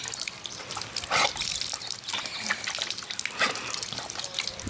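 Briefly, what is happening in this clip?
Garden hose running, with water trickling and splattering irregularly onto wet paving.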